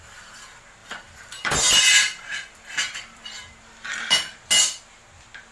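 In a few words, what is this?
metal tools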